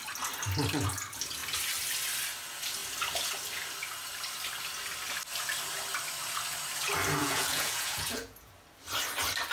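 Bathroom tap running into the sink while the face is rinsed with water, with louder splashing just before the tap is shut off about eight and a half seconds in.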